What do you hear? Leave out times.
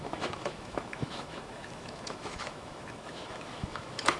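Pet monkey rummaging in a nylon duffle bag: fabric rustling and scattered small clicks of buckles and zippers.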